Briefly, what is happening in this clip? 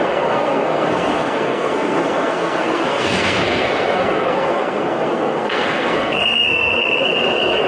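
Ice hockey rink sounds.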